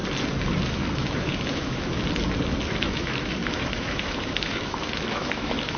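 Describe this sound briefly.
Steady rain falling, made of a dense hiss of countless close individual raindrops on hard surfaces, with a low rumble underneath.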